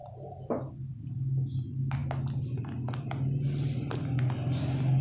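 Metal spoon stirring and scraping thick, simmering tomato ketchup in a steel pan, with scattered sharp clicks of the spoon against the pan and a steady low hum underneath that starts about half a second in. The ketchup is being cooked down until it thickens.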